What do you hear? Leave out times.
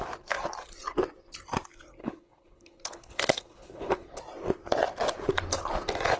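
Crushed ice being crunched and chewed right at the microphone.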